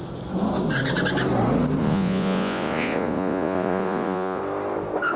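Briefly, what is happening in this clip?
Street-race cars launching from a standing start.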